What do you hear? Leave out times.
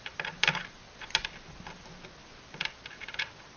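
Light irregular clicks and taps in small clusters as a thin plastic stick knocks and rattles against a door edge while a cat bats at it through the gap.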